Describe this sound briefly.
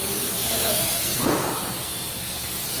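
Gravity-feed compressed-air paint spray gun hissing in long, steady passes as paint is sprayed onto a car's front end.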